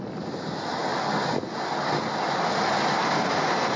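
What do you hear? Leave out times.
Rushing, churning water from a river cruise ship's propeller wash as it reverses, mixed with wind on the microphone.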